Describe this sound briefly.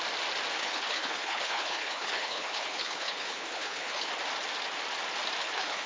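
Steady rain falling on a newly built porch roof, heard from beneath it, as an even patter with no letup.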